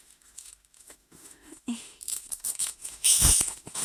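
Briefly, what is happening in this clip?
Clear plastic shrink-wrap being torn and peeled off a cardboard box.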